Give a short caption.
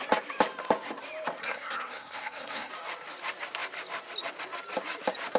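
Hand tools working timber on a workbench.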